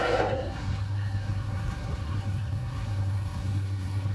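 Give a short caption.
Union Pacific diesel locomotives passing at the head of a double-stack container freight, their engines giving a steady low drone. The lead unit's air horn sounds four blasts.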